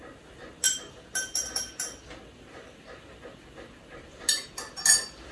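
Light clinks of glassware and a metal bar spoon: a quick run of about five clinks a second in, then three more around four and a half seconds in.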